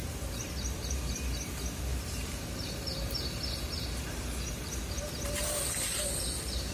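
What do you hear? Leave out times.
Steady low outdoor background rumble, with short runs of rapid, high chirping that come and go several times and a few brief clicks.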